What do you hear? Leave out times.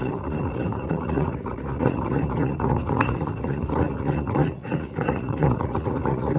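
A stone pestle grinding and scraping continuously round a granite molcajete. It is a rough, gritty stone-on-stone sound made of many small irregular strokes.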